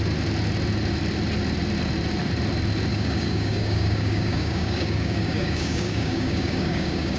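Steady low engine rumble of a vehicle driving slowly across an airport apron, heard from inside its cabin.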